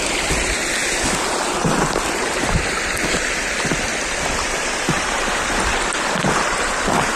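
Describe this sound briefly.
Shallow river running over rocks: a steady rushing, with scattered sharp clicks through it.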